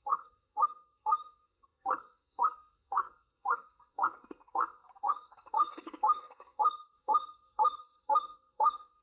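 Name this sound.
waterhen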